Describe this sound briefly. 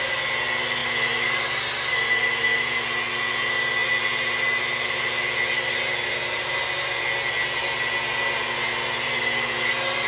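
Handheld power polisher fitted with a 3M 4100 white Super Shine pad, running steadily with a high whine as the pad buffs hard water spots off shower glass.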